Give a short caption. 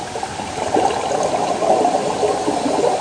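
Scuba diver's exhaled breath bubbling out of a regulator, heard underwater.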